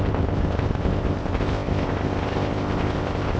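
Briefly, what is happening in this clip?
Loud, steady rush of freefall wind buffeting a skydiver's camera microphone.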